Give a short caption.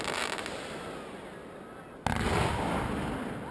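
Aerial fireworks display.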